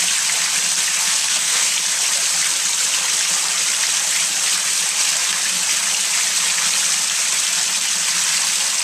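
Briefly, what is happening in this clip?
Sewage welling up and churning in a basement toilet bowl, a steady rush of water: the sewer line is backing up, overloaded by heavy rain.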